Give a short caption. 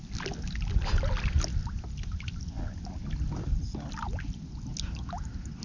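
Water lapping and splashing against a plastic kayak hull, with scattered small clicks and knocks over a steady low rumble.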